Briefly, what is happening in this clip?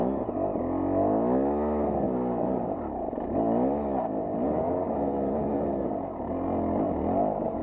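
KTM 300 XC-W two-stroke dirt bike engine pulling up a steep, rocky climb, its revs rising and falling again and again as the rider works the throttle.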